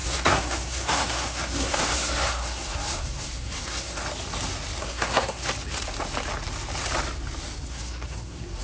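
Thin plastic shopping bag crinkling and rustling as a hand rummages through it, with a rapid run of sharp crackles.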